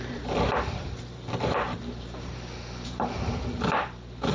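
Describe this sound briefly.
Kitchen knife chopping an onion on a plastic cutting board: sharp, uneven taps of the blade against the board in quick runs.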